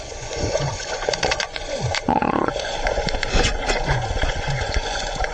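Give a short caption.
Water heard underwater: a steady muffled gurgling.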